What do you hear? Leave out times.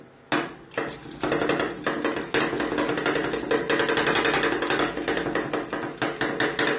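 Two metal scrapers chopping and scraping an ice cream base on a steel rolled-ice-cream cold plate.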